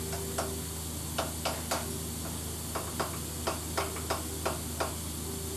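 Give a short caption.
Steady hum of a running milling machine, broken by a dozen or so short sharp clicks at irregular intervals while the part on its table is worked.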